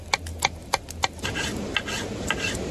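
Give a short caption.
Kitchen knife chopping a red bell pepper on a thick wooden board.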